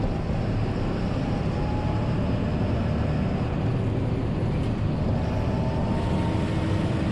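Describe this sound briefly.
John Deere 7530 tractor's six-cylinder diesel engine running steadily under load as it pushes a front snow plow, heard inside the cab.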